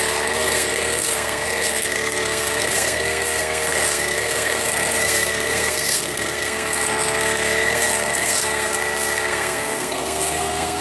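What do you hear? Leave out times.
Firman backpack brush cutter's engine running hard as it cuts through dry grass and small woody shoots, with scattered sharp ticks as stems are struck.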